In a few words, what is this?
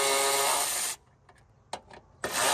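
electric ratchet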